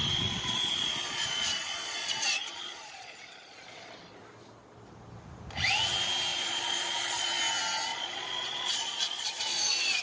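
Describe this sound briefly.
Cordless power tool scouring rust off a car's brake hub and rotor: a high motor whine over a scraping rasp, in four long runs with short pauses between them, the pitch sagging each time it is pressed against the metal.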